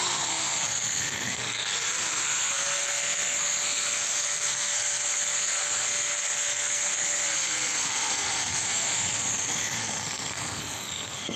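Stanley STGS6-100 4-inch angle grinder running unloaded at full speed, a test run after its armature bearing and carbon brushes were replaced. About nine and a half seconds in it is switched off and winds down, its pitch falling.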